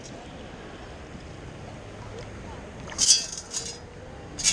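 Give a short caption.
A few brief, sharp, high clinks, about four, over faint water noise: a perforated stainless steel sand scoop being knocked and sloshed in shallow water.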